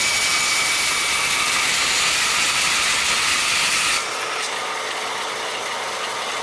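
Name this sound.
bandsaw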